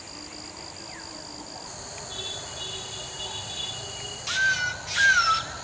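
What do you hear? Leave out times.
Wild birds calling over a steady high-pitched drone.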